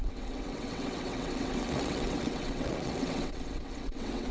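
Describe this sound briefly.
Tractor engine running steadily.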